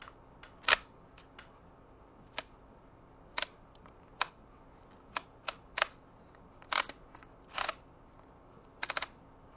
Sound effects > Objects / House appliances
COMCam-Blue Snowball Microphone, CU Fuji Instax Mini 9 Camera, Ratchet Dial Turn Nicholas Judy TDC
A Fuji Instax Mini 9 camera ratchet dial turning.